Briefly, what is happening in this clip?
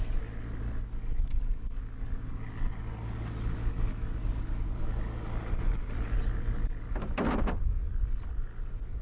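An engine idling steadily with an even, low hum, over a fluctuating low rumble.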